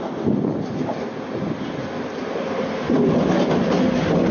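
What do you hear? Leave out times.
DB Class 189 electric locomotive rolling past at low speed.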